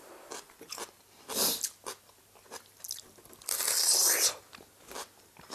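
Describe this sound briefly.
Raw cucumber being bitten and chewed close to the microphone.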